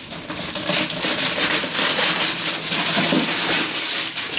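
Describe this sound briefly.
Gift-wrapping paper being torn and rustled off a cardboard box.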